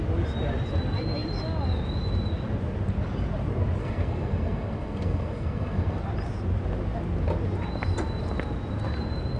neoscenes: back to Courthouse Square